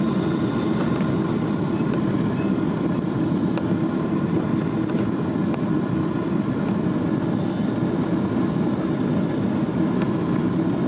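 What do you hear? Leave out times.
Boeing 777-200's Rolls-Royce Trent turbofans at takeoff power, heard from inside the cabin over the wing during the takeoff roll and climb-out.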